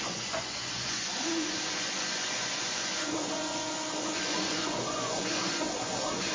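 Gravograph IS900 engraving machine running its spindle over the sign material: a steady hiss, with a steady hum joining about a second in and a higher hum a couple of seconds later.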